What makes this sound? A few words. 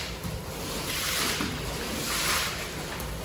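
squeegee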